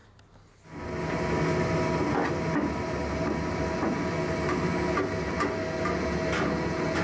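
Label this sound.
factory machinery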